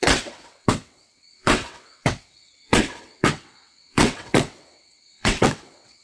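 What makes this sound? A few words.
wooden paddle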